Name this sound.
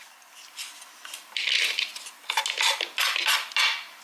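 knife chopping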